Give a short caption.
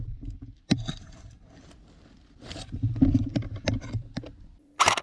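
A run of sharp clicks and knocks over a low rumble.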